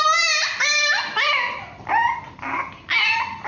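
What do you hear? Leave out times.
Dogs whining and yipping.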